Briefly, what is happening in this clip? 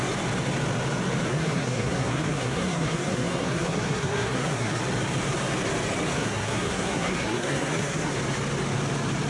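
2015 John Deere 6155RH tractor's 6.8 L six-cylinder diesel engine idling steadily at about 1,000 rpm.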